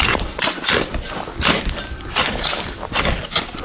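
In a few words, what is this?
digging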